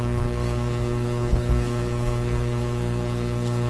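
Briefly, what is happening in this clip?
Steady electrical mains hum, with a couple of faint short knocks.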